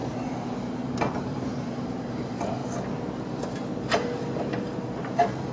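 A few light clicks and knocks as hands handle the slipped-off belt and pulley, three of them spaced a second or more apart, over a steady background hum.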